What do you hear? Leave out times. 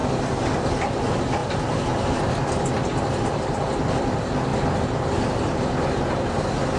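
Small diesel shunting locomotive running along the line, heard from inside its cab: a steady engine drone mixed with the rumble of wheels on rail.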